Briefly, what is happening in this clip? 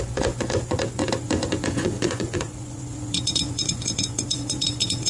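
Fingertips and fingernails tapping and scratching right on the camera, close to the microphone, as ASMR tapping.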